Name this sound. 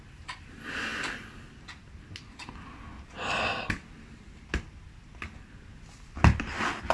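sigh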